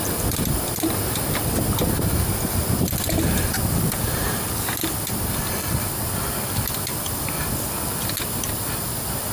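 Light metallic clicks and clinks of a hand ratchet and socket working a bolt in an engine bay, with a quicker run of clicks about two and a half seconds in.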